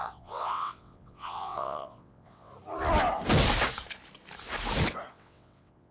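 A person groaning three times, with no words. About two and a half seconds in come three loud, noisy blows over roughly two seconds: axe strikes landing on a body.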